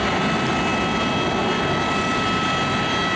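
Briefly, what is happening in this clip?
The twin jet engines of an Airbus A330-200 running at low taxi power as it taxis past. There is a steady rush of engine noise with a high whine held on several steady tones.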